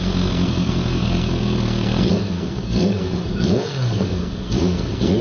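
Kawasaki Z H2's supercharged inline-four idling through an Akrapovič slip-on muffler for about two seconds, then given about five quick throttle blips, the revs rising and dropping back each time.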